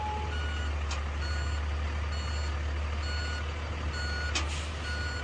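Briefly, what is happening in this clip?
A dump truck's reverse alarm beeping at an even pace over its idling diesel engine as the truck backs up to be hitched to a trailer.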